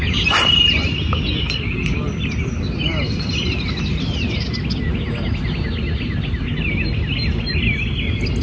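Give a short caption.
Many small birds chirping and calling continuously, faint, over a low steady rumble of outdoor background noise.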